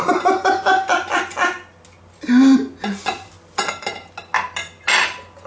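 Metal kitchen utensils and dishes clattering in a quick run of strikes as food is tipped onto a plate. After that comes a short low voiced grunt, then a few scattered clicks.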